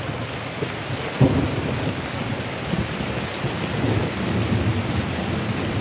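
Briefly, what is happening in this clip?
Heavy rain pouring down steadily.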